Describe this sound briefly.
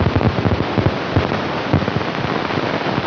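Scattered short knocks and clicks over low street noise.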